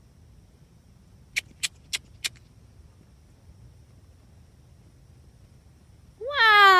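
Four sharp tongue clicks, about three a second: a rider's or instructor's cluck that urges a horse forward. Near the end, a voice calls out loudly with a long, sliding pitch.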